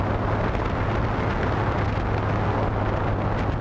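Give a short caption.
Wind rushing over the onboard GoPro of a HobbyKing SkyEye FPV plane in flight, with the steady low hum of its electric motor and propeller underneath.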